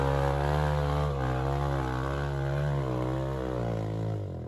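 Motorcycle engine running while riding, its pitch wavering up and down, then dipping near the end.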